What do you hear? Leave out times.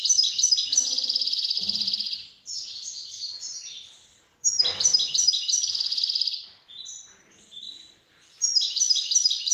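Caged European goldfinch singing.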